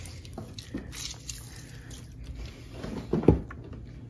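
Food-preparation handling sounds at a kitchen counter: a few soft knocks, then a louder knock about three and a half seconds in.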